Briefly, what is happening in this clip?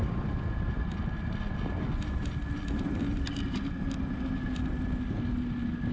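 Wind rushing over an action camera's microphone on a bicycle coasting downhill, with road noise underneath.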